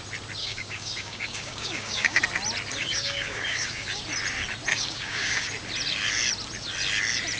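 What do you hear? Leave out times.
Birds chirping and peeping continuously: a dense chorus of short, high-pitched calls.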